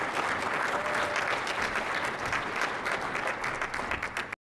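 Audience applauding, a dense patter of many hands clapping that cuts off suddenly about four and a half seconds in.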